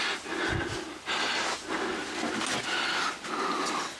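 A person breathing in and out in long breaths, about one a second, with a couple of light clicks a little past halfway.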